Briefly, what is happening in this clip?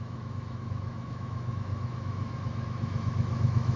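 Union Pacific freight train's lead diesel locomotives approaching, their engines' low rumble growing steadily louder.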